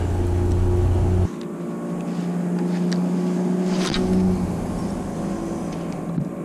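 A boat motor humming steadily; its deep low part cuts off suddenly about one and a half seconds in while a fainter steady hum carries on. A few short sharp knocks come through it, the loudest just past the middle.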